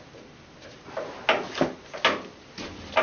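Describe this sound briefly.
Irregular metallic clinks, knocks and scrapes of a hand wrench on the bolt and nut of a shock absorber's upper mount, in about half a dozen short bursts with pauses between.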